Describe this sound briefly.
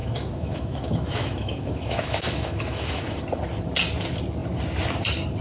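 Close-up chewing and wet mouth clicks from someone eating a lettuce-wrapped burger.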